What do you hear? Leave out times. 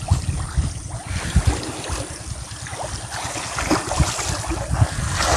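Many fish splashing and thrashing at the surface of a pond: irregular slaps of water.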